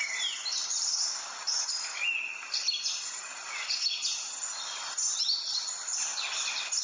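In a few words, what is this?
river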